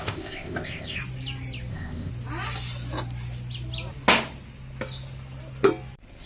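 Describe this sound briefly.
Metal spatula scraping and clanking against an iron kadai as a goat-meat curry is stirred: irregular sharp knocks.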